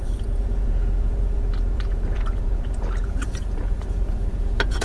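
Steady low hum inside a truck cab with scattered small handling sounds. A few sharp clicks near the end come as an aluminium drink can is set into the console cup holder.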